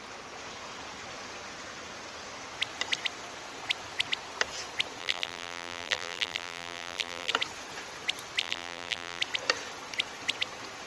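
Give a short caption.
Steady rush of a running stream in the background.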